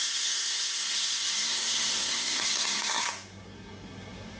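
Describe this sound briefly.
AC TIG welding arc on aluminum: a steady electric buzz made of many even tones.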